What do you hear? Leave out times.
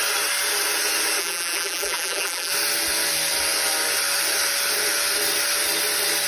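Angle grinder with a wire cup brush running steadily against a cast-iron exhaust manifold, scrubbing rust off the flange faces: a constant motor whine over the hiss of the wire bristles. The mating surfaces are being cleaned so the gasket seals against an exhaust leak.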